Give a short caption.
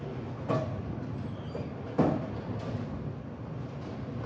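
Bowling alley machinery: a steady rolling rumble from the ball returns and pinsetters, with about four sharp knocks of balls and pins.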